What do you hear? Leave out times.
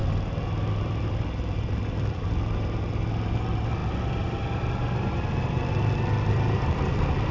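Moto Guzzi V85TT's air-cooled transverse V-twin engine running on the road, its pitch rising and falling several times as the rider changes speed.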